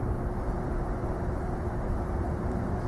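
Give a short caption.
Steady background hum and rush in a large room: an even low noise with a constant mid-pitched tone running through it, with a few faint soft ticks.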